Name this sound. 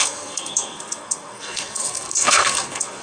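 frying oil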